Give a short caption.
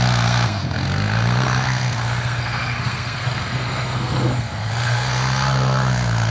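ATV (quad bike) engine revving up and down again and again as the quad is driven and spun around on snow.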